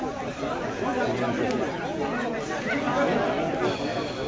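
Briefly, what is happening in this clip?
Several people talking at once in the background: a steady, overlapping chatter of voices with no single clear speaker.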